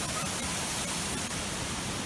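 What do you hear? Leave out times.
Waterfall and shallow cascades rushing.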